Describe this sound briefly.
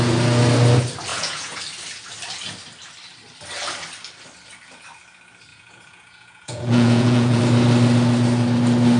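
The wash motor of a 6 kg Sharp twin-tub washing machine runs with a steady electric hum while agitating laundry in water.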